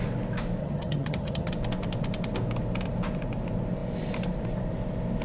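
A computer mouse's scroll wheel ticking in a quick, evenly spaced run for about two seconds as the view is zoomed in, then a few separate single clicks, over a faint steady hum.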